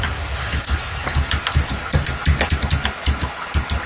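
Computer keyboard being typed on: irregular key clicks, about four a second.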